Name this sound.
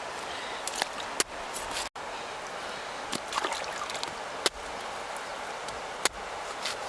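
knife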